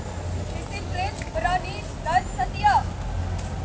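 A steady low rumble throughout, with a person's voice calling out a few short words in the middle, faint and distant.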